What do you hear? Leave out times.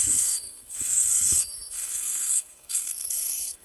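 Bar-winged prinia nestlings begging at the nest.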